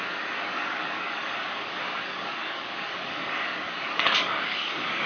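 Stick-welding arc crackling and hissing steadily, with two sharper, louder crackles near the end.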